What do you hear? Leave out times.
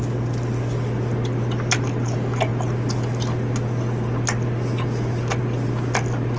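A person chewing a bite of deep-fried, sauce-coated fermented skate (skate kkanpunggi), giving scattered short crunches and mouth clicks. Underneath runs a steady low hum.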